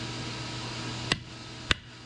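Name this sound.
angle grinder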